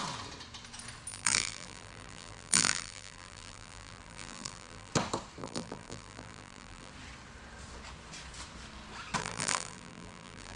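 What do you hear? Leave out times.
Impact wrench loosening wheel lug bolts in four short runs, three of them ending in a falling whine as the tool spins down. A few sharp metal knocks follow.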